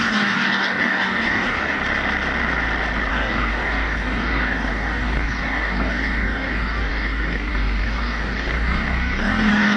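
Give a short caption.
An engine running continuously.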